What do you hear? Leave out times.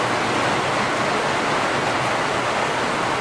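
Steady rain falling, a dense, even hiss with no separate drops standing out.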